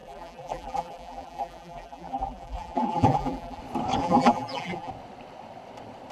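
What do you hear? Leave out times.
Footsteps on sand and snow, with scrapes and knocks of a canoe hull as the canoe is boarded and pushed off a sandy riverbank. The sound comes in several irregular bursts with quieter stretches between.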